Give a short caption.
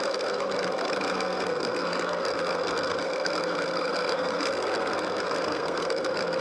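Snowmobile engine and track running steadily at trail speed, heard from on board the machine, at an even loudness with no let-up.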